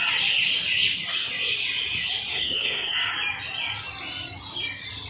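Many birds chirping and calling at once, a dense high-pitched chatter of overlapping calls.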